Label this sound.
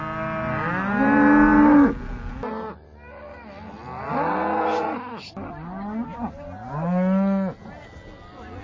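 cattle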